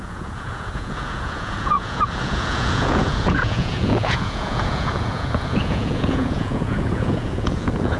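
Wind buffeting the camera microphone in paraglider flight, a steady rushing rumble that grows louder about two and a half seconds in.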